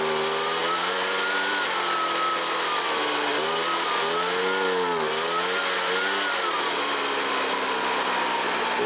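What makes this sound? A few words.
leaf blower engine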